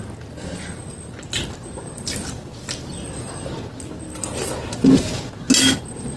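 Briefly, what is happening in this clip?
Fingers mixing rice and curry on a steel plate: soft squishing and scraping, with scattered sharp clicks against the metal.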